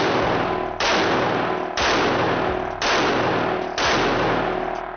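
AR-style semi-automatic rifle firing five shots at a steady pace of about one a second. Each report rings out with a long reverberant tail in the concrete indoor range.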